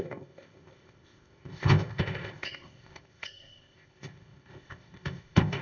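Mortar rounds being handled at their ammunition cans: cardboard packing tubes slide and knock. Two sharp metallic clinks, about two and a half and three and a half seconds in, each ring briefly.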